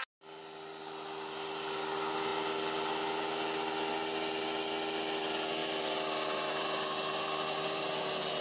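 Engine of a remote-controlled lawn mower running steadily. It cuts in after a brief gap near the start and grows louder over the next couple of seconds.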